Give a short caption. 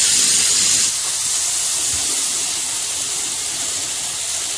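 N-scale model N700 series Shinkansen running along the track: a steady hissing whir of its wheels and motor.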